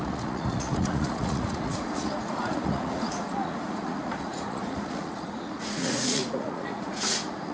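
Steady outdoor background rumble with indistinct voices from around a cricket field. Two short hissing noises come near the end.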